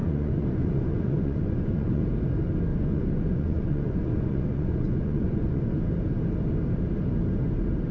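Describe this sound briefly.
Steady cabin noise of a Boeing 737-800 in flight, heard from a window seat beside the wing: a dense, even rumble of airflow and its CFM56 engines, with a faint steady hum above it.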